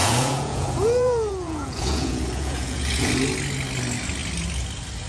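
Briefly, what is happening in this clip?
Car engines running at low idle.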